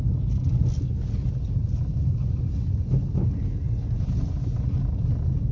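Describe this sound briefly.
Car driving on a rough dirt track, heard from inside the cabin: a steady low rumble of engine and tyres on the uneven ground, with a few brief knocks.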